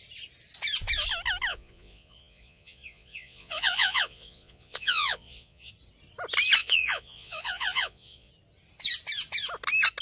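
Rose-ringed parakeets calling: short, harsh calls with a rapidly wavering pitch, repeated in bursts every second or two.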